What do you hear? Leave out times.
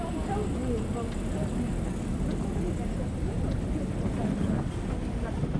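City street ambience: a steady rumble of road traffic with passers-by talking now and then.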